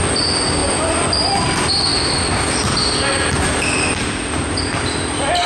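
Basketball dribbled on a hardwood gym floor, with sneakers squeaking in short, high squeals again and again as players move up and down the court.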